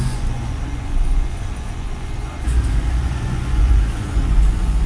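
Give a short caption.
Cabin noise inside a moving Volvo diesel bus: a low engine and road rumble, with an engine drone that slowly rises and falls in pitch, a few light knocks and rattles, and a faint steady high whine.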